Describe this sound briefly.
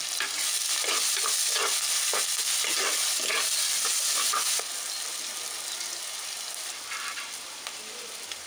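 Onions, curry leaves and green chillies tempering in hot oil in a clay pot.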